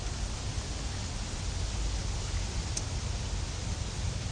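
Steady outdoor background noise: an even hiss over a low rumble, with one short click about two and a half seconds in.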